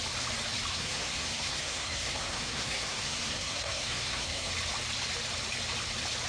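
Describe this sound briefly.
Koi pond waterfall splashing and trickling steadily, an even, unbroken rush of water, with a steady low hum beneath it.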